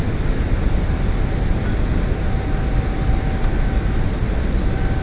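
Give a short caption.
Steady low rumble of background machinery with a constant faint whine running through it.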